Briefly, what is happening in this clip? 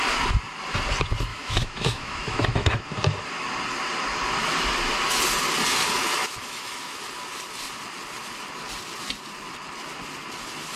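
Rustling and irregular knocks as the branches of an artificial Christmas tree are handled and spread, over a steady background whoosh.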